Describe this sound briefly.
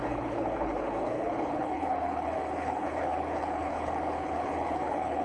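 Tractor engine running steadily under load, heard from inside the cab, with a low drone and the engine note wavering a little as it is driven.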